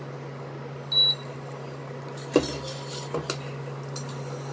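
Induction cooktop humming steadily, with a short high beep from its control panel about a second in. A stainless steel pan then knocks down onto the cooktop's glass top, followed by a lighter clink.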